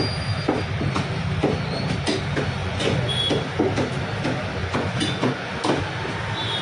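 Butcher's cleaver chopping mutton on a wooden block, sharp knocks about twice a second over a steady low rumble.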